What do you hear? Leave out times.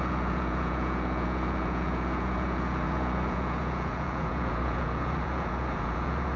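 Massey Ferguson 185 tractor's four-cylinder Perkins diesel engine running at a steady speed as the tractor drives along, heard loud from the driver's seat.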